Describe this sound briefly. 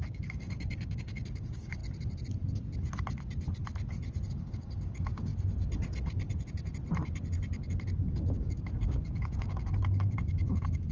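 Deshedding tool's metal comb blade scraping through a short-haired dog's coat in faint, repeated strokes, raking out shed undercoat.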